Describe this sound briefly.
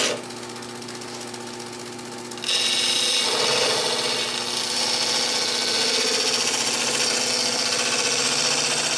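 Turning tool cutting into an epoxy resin and cassette tape blank spinning on a woodturning lathe: a loud, steady scraping noise over the lathe's running hum.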